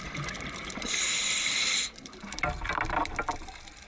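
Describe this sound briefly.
Scuba diver breathing through a regulator, heard underwater.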